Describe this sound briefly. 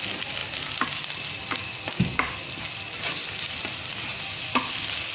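Sliced garlic, onion and ginger sizzling steadily in a little hot oil in a non-stick frying pan, being sautéed until golden brown.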